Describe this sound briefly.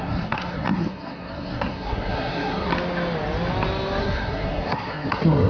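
Wooden beach paddles hitting a small rubber ball back and forth in a rally: about ten sharp knocks at irregular intervals.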